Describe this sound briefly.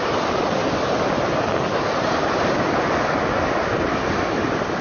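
Sea surf breaking and washing up a flat sandy beach.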